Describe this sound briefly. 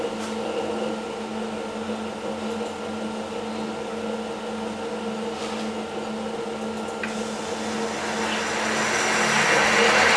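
TOS FN20 milling machine starting up.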